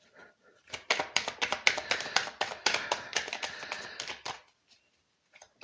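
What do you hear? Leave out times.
Tarot deck being shuffled by hand, overhand.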